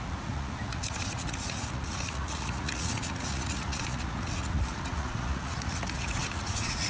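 Wooden craft stick stirring thick acrylic paint and pouring medium in a thin plastic cup: faint, irregular scraping and clicking against the cup's sides over a steady low background hum, with one soft knock about four and a half seconds in.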